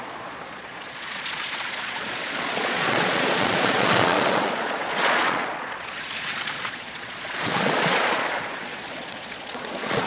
Plage Cap Mala, Cap D'Ail, France - close waves & pebbles
Sitting on a rock in front of the sea, you can hear the waves fizzing and then trickling through the pebbles as they recede.
Cap-d'Ail, France